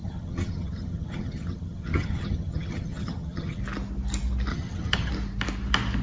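Close-up chewing of a bite of vegan sushi, rice with a green pepper filling: soft, irregular mouth clicks, with a few sharper ones in the second half. A steady low hum runs underneath.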